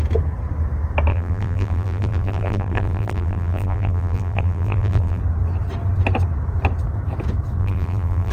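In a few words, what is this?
hand tools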